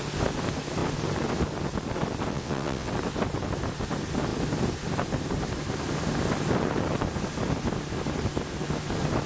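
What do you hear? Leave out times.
Open motorboat running at speed: a steady engine drone under wind buffeting the microphone and water rushing past the hull.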